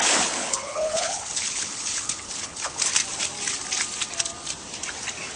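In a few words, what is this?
water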